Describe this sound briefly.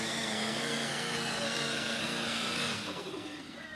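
Turbocharged diesel engine of a Pro Stock pulling tractor at full power as it pulls a weight-transfer sled, with a high turbo whine rising over the engine. The engine pitch climbs, drops.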